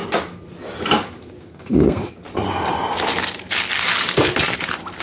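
Plastic packaging crinkling and rustling as an air conditioner's plastic-wrapped window side panels and parts are handled. There is a low bump from handling about one and a half seconds in.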